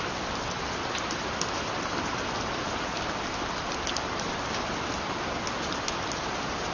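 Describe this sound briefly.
Gentle rain falling steadily, an even hiss with scattered sharp ticks of single drops striking a surface.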